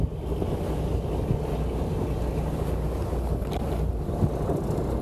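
A boat's engine running steadily with a low hum, mixed with wind on the microphone and the rush of rough water.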